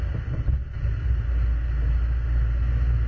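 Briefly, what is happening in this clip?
Off-road vehicle crawling slowly over a rocky dirt trail, heard from the vehicle carrying the camera: a loud low rumble of engine and rough-road jostling that swells and dips unevenly.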